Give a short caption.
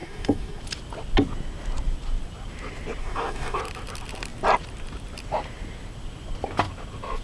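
Spotted Saddle Horse pony moving under a rider on a dirt arena, breathing hard as it goes. Several sharp clicks sound over it.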